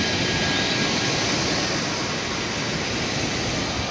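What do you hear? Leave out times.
Sea waves breaking and washing up a sandy shore.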